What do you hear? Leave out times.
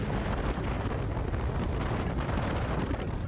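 Loud, steady wind buffeting on the microphone of a camera riding on a moving motorcycle, with the motorcycle's running and road noise underneath.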